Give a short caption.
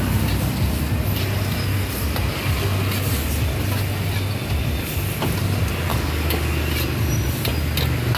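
Street traffic noise: a steady low engine rumble from vehicles running and passing close by, with scattered short clicks and knocks.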